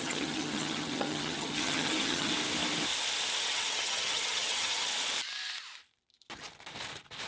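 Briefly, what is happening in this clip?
Oil sizzling steadily as flour- and starch-coated potato wedges shallow-fry in a frying pan.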